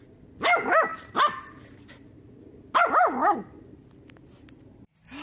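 Young soft-coated wheaten terrier puppy barking: a quick run of three barks about half a second in, then another short run of barks about two and a half seconds in.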